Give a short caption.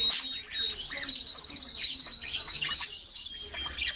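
Mixed cage birds, budgerigars among them, chirping and twittering without pause.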